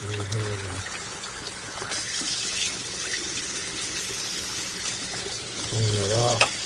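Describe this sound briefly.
Kitchen faucet running onto broccoli in a small stainless steel strainer in the sink, water splashing over the florets to rinse the dirt off.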